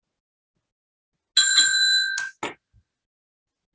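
A timekeeper's bell ringing to signal that the one-minute preparation time is up: one ring of under a second that cuts off abruptly, followed by two quick shorter rings, heard over a video call.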